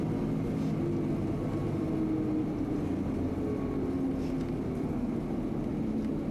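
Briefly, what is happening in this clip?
Inside the cabin of a Mitsubishi Fuso Aero Midi MK bus, its 6M61 straight-six diesel running under load on the road, the engine note rising and falling.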